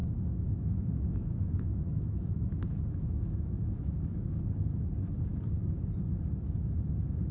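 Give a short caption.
Boeing 787-9 cabin noise at takeoff power: the steady, loud low rumble of its GE GEnx-1B engines and rushing air, heard from inside the cabin, with a few faint clicks and rattles.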